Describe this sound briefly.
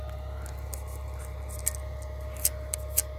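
A steady low hum with a faint constant tone over it, broken by a few short, sharp clicks and light scrapes scattered through.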